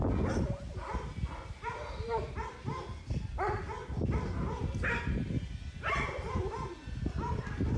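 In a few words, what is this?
dog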